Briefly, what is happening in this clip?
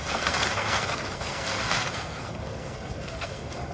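Leafy branches of a hut roof rustling and crackling as they are pushed and arranged by hand.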